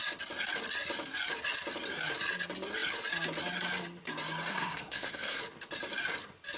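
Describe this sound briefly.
Wire balloon whisk beating a thin liquid mixture in a pan: fast, continuous scraping and clinking of the wires against the pan.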